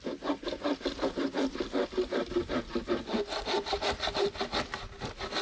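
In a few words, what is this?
hand saw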